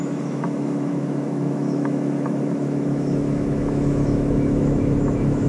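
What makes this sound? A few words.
boat motor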